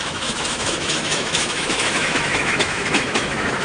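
Passenger coaches of a steam-hauled train rolling past close by, their wheels clacking repeatedly over the rail joints. The rail noise builds as the pushing steam locomotive at the rear draws level near the end.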